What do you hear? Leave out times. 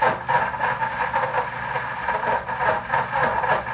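Deluxe cooking blender's motor running at speed 3, grinding chunks of hard parmesan cheese.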